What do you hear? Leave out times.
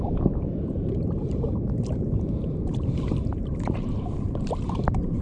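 Sea water sloshing and lapping around a fisherman's inner-tube float: a steady low rush of moving water with scattered small splashes.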